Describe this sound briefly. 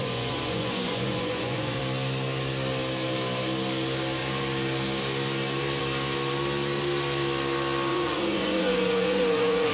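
Pro stock four-wheel-drive pulling truck's engine running hard at high, steady revs while pulling the sled.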